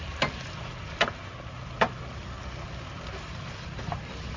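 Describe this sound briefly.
Greens and pork stir-frying in a nonstick frying pan: a steady sizzle, broken by sharp knocks of a spatula against the pan, a dozen or so scattered through.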